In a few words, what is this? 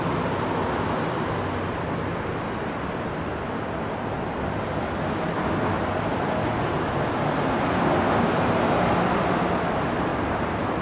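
traffic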